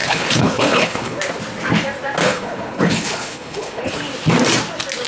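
Cardboard trading card box and a foil card pack being handled on a table: a scatter of sharp taps, knocks and rustles, the loudest knock about four seconds in.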